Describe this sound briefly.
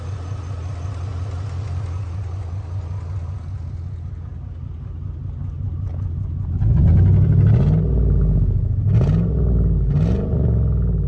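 Chevrolet pickup's engine running rough with a bad misfire.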